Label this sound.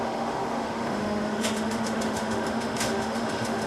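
machine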